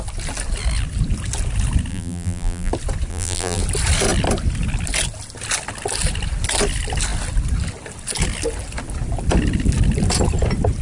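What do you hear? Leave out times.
Wind rumbling on the microphone aboard a small outrigger boat at sea, rising and falling in gusts, with scattered short knocks and clicks from the line and boat.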